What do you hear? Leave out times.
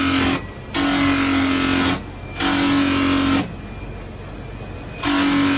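K9 crystal being ground on a flat rotating lapidary wheel.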